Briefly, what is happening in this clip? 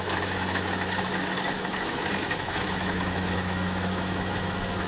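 Kubota combine harvester running steadily, its diesel engine giving a low, even hum under a dense mechanical noise.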